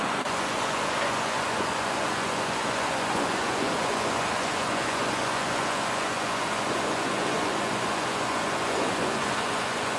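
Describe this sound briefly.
Steady road-traffic and vehicle engine noise.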